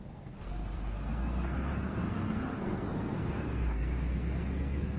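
Mercedes-Benz rigid curtainside lorry's diesel engine running as the lorry pulls away and drives slowly past at close range, getting louder about half a second in, with tyre noise on the tarmac.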